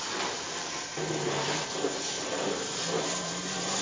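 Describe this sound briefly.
Garden hose spray nozzle spraying water onto a car's bodywork and wheel: a steady hiss of the spray with water spattering off the metal.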